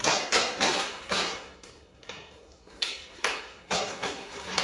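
Exhaust system of a 1980 Honda Hawk 400 being worked loose from the bike: a series of irregular metal clanks and scrapes, one or two a second.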